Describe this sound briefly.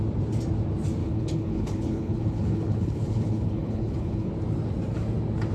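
Steady low hum of supermarket refrigerated display cases, with a few faint clicks.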